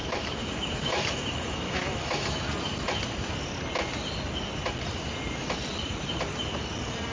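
Steady drone of insects chirping in the heat, with sharp clicks about once a second over it.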